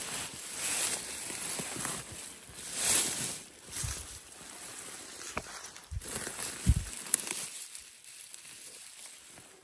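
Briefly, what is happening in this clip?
Grass and dry leaf litter rustling and crinkling in uneven bursts as yellow mushrooms are pulled up by a gloved hand, with a few soft low thumps.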